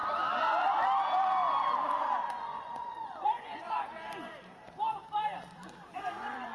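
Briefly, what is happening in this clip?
A crowd of people calling out and hollering together, many voices overlapping with rising and falling pitch.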